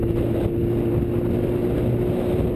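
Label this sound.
motorcycle engine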